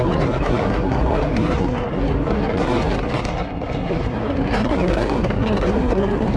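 Storm wind buffeting the microphone: loud, steady wind noise with a deep rumble.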